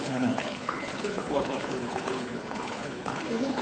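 Several people walking down a corridor: footsteps under low, indistinct murmured voices.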